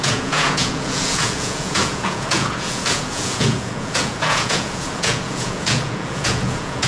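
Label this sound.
knocking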